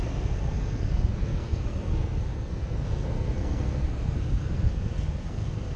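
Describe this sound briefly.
Riding a small motor scooter through traffic: its engine runs steadily under road and traffic noise from the cars and motorbikes around it.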